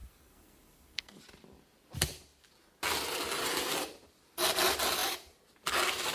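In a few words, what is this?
trowel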